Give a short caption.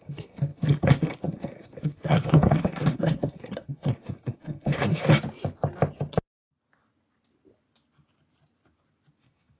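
Kitchen knife chopping onion on a thick wooden log-slice board: a fast, loud run of knife knocks on the wood.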